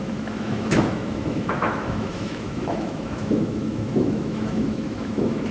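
A few irregular knocks and thuds, the sharpest about a second in and again shortly after, over a steady low hum.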